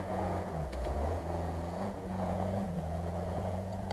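Off-road 4x4's engine running under load as it drives slowly past on a rough forest track, its note falling and rising with the throttle. There are two faint clicks, about a second in and near the end.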